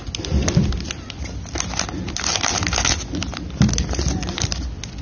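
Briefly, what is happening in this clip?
Foil wrapper of a hockey trading-card pack crinkling and being cut open with scissors, in three bursts.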